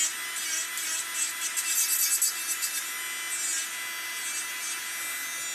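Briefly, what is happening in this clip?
Electric nail file (e-file) running at 35,000 RPM, its small motor giving a steady high whine as a white bit files the coating off fingernails in short repeated passes.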